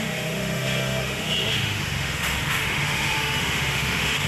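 A loud, steady low mechanical hum, with a brief high chirp about one and a half seconds in.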